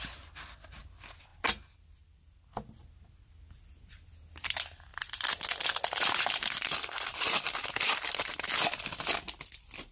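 A foil hockey-card pack wrapper being torn open and crinkled in the hands: a dense run of ripping and crackling starting about four and a half seconds in and lasting about five seconds. A few light taps come before it.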